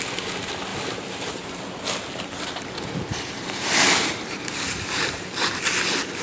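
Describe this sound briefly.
Dry leaf litter and cedar boughs rustling and scuffing as a person crawls out through the entrance of a leaf-covered debris hut, in a few soft bursts.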